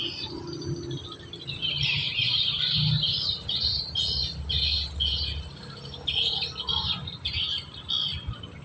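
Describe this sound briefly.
Birds chirping.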